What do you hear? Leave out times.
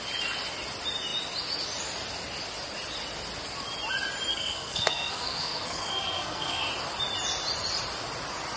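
Outdoor ambience.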